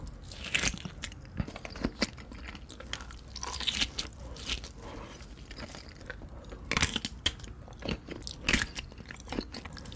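Close-miked biting and chewing of a large sausage with its casing on: irregular crisp clicks and crackles through steady mouth sounds.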